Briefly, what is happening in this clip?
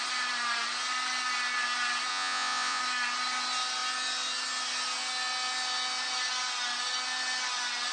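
Oscillating cast saw with a dust-extraction hose cutting through a fiberglass cast, running as a steady whine over a hiss, its pitch wavering slightly as the blade works into the cast.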